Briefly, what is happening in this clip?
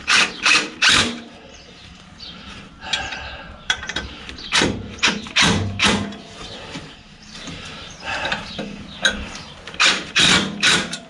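Cordless impact tool tightening a clutch pressure plate's bolts onto the flywheel a bit at a time: short runs of sharp clicks in small groups.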